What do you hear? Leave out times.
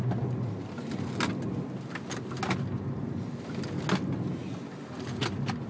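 BMW car engine running from inside the cabin as the car is driven hard through a cone slalom.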